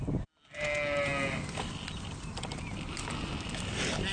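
Sheep bleating: after a brief gap in the sound, one bleat comes about a second in and another starts near the end.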